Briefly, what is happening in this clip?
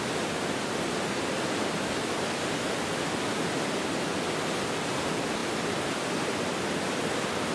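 Sea water rushing past a moving cruise ship's hull: a steady, even hiss with no separate wave breaks, growing slightly louder.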